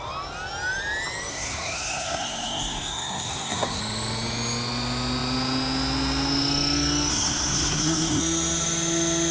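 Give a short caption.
Align T-Rex 550 electric RC helicopter spooling up.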